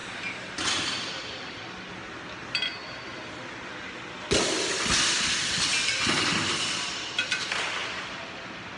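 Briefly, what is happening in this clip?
A pair of 8 kg kettlebells knocking and clinking together through repeated two-arm jerks.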